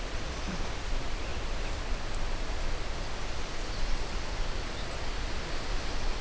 Wind, Pripyat, Ukraine - Wind in the trees
Apart from the occasional bird, Pripyat was very quiet. The wind in the trees is evident here and with the exception of Neil's video camera turning on (at about 25 seconds into this recording), the lack of man made noise is extremely pleasant.
Schoeps CCM4Lg & CCM8Lg M/S in modified Rode blimp directly into a Sound Devices 702 recorder
Edited in Wave Editor on Mac OSx 10.5